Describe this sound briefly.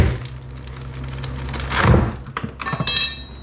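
A few dull knocks over a faint low hum.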